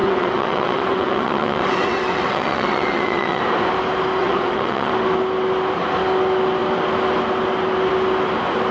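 EF81 electric locomotive hauling the Twilight Express, rolling slowly alongside the platform with a steady electrical hum over the running noise. A faint falling squeal comes about two seconds in.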